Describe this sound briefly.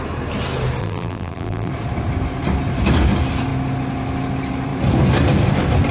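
Split-body Lodal garbage truck working its collection route: the diesel engine runs steadily under a held hydraulic whine, with several loud clanks and bangs of carts being emptied.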